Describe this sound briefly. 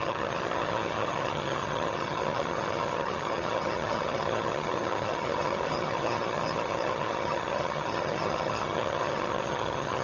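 Electric nail drill (e-file) running steadily as its bit grinds gel off a fingernail, a constant whine over a gritty hiss.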